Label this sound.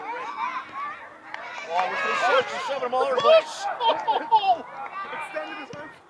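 crowd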